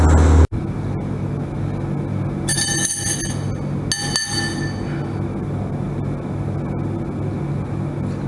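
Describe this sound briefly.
Steady background noise of passing road traffic and room hum in an open-fronted restaurant.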